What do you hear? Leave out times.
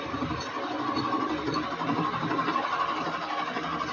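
Metal lathe running, its four-jaw chuck spinning.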